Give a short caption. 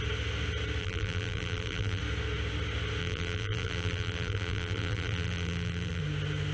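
Light aircraft's piston engine and propeller droning steadily, with wind rush over the airframe, on final approach to a runway.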